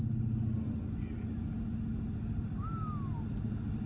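Ford Coyote 5.0 V8 in a Mustang droning steadily while driving, heard from inside the cabin; the drone drops a little about a second in.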